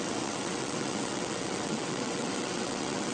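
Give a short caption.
Steady whirring and rushing of a saltwater reef aquarium's running equipment: pumps, powerheads and moving water.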